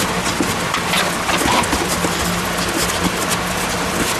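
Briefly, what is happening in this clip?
Hands pressing and patting pizza dough out on a floured wooden board: scattered soft taps and knocks with a few brief rustles, over a faint steady hum.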